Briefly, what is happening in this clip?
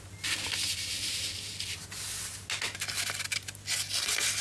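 Sheet material being handled, scraped and torn.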